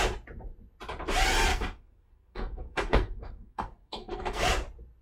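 Screwdriver turning the adjuster screws of a headlight's projector, worked back and forth: repeated scraping bursts, about a second apart, with a run of small clicks near the middle.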